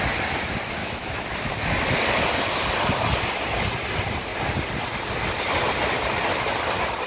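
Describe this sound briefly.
Small waves washing up on a sandy beach.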